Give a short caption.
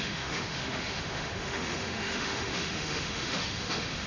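Empty coal hopper cars of a CSX freight train rolling past close by: a steady rumble of steel wheels on rail with clatter over the rail joints.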